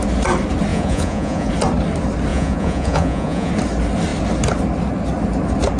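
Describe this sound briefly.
Scattered sharp clicks and taps, a dozen or so at irregular intervals, of a screwdriver and metal screws being worked on the cylinder heads of a small portable air compressor, over a low steady background hum.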